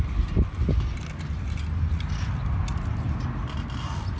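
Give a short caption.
Low steady rumble of wind and movement on a phone's microphone.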